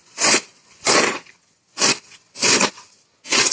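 Hoe blade scraping through soil and grassy weeds, pulled along the ground rather than lifted, in about six short strokes at a steady working pace.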